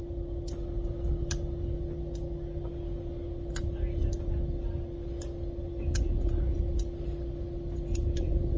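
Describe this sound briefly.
Light metallic clicks and ticks at irregular intervals from a hook pick working the pin stack of a Guard Security padlock during single pin picking, over a steady low hum.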